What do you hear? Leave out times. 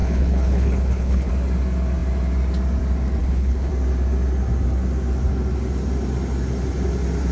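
Cummins QSB6.7 diesel engine of a Doosan / Ingersoll Rand 12/150 portable air compressor running steadily with a deep hum.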